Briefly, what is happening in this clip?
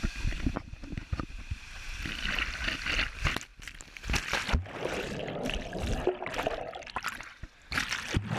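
Water rushing down a water slide with the rider's body knocking along the tube.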